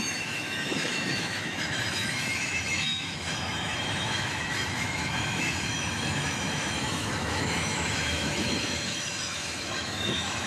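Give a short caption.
Double-stack intermodal container train rolling steadily past, its steel wheels rumbling on the rails with a continuous high-pitched squeal of several tones from wheels against rail.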